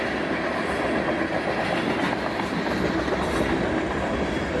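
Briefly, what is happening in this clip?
Freight train of Norfolk Southern covered hopper cars rolling past steadily.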